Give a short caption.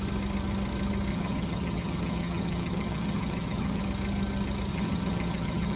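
Livestock truck's engine running steadily as the truck is moved up to the loading ramp, a constant low hum with no change in speed.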